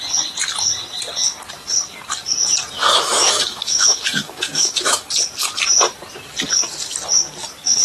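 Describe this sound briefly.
Close mouth and hand sounds of people eating rice and curry by hand: wet chewing, lip smacks and fingers mixing rice on steel plates, in short irregular clicks.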